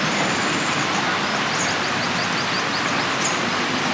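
Outdoor ambience: a steady background hiss with faint, high bird chirps, including a quick run of about six short chirps through the middle.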